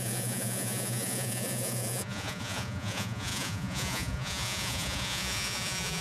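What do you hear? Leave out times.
Stationary belt sander running with a wooden dowel pressed against the belt.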